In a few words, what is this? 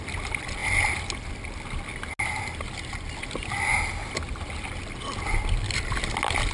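water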